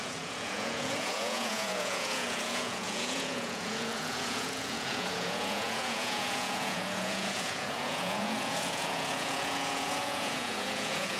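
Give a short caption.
Several figure-8 race cars' engines running hard at once, their overlapping engine notes rising and falling continually as the cars accelerate and lift around the dirt track.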